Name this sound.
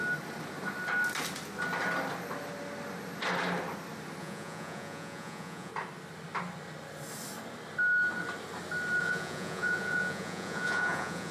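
excavator alarm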